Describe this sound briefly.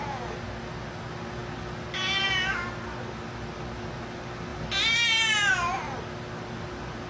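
Black-and-white cat meowing in long, drawn-out yowls, each one falling in pitch.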